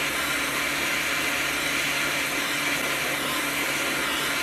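Butane torch lighter hissing steadily as its flame melts the frayed ends of 550 paracord.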